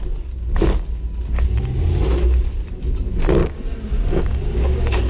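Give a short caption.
1999 Dodge Durango's engine revving hard under throttle, heard from inside the cab, with about four sharp bangs and rattles as the truck is jolted over the bumps of a dirt course.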